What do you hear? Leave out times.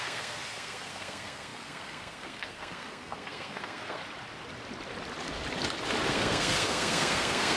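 Small waves breaking and washing up a sandy beach against low rocks.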